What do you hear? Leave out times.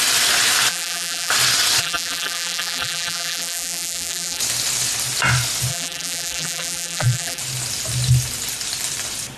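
Whole fish sizzling in a hot electric grill pan while it is basted.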